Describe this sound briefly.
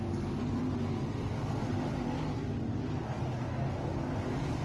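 A field of dirt late model race cars at speed on a dirt oval, their V8 engines running hard. The sound swells several times as the pack comes past and eases as it goes down the far end.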